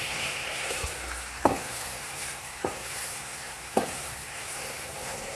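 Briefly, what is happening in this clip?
Star gooseberries simmering in a thickening sugar-and-chilli syrup in a non-stick frying pan, sizzling steadily as the syrup reduces. A wooden spoon stirs them, giving frequent sharp, irregular taps and scrapes against the pan.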